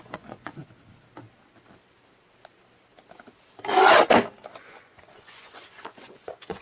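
Paper being slid into a journal pocket to test its fit: one short, loud scraping rub of paper on paper about four seconds in, with faint rustles and small taps of handling around it.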